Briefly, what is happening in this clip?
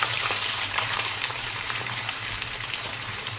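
Sliced onions sizzling in hot oil in a non-stick stir-fry pan.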